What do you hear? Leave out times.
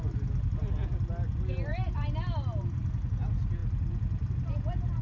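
An off-road vehicle's engine idling in a steady low rumble, with scattered voices talking faintly over it.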